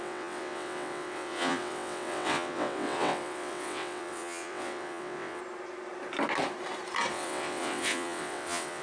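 Metal snake hook knocking against a plastic tub and bark chips as a cobra is lifted: a scatter of short sharp clicks and knocks, the loudest cluster about two-thirds of the way through.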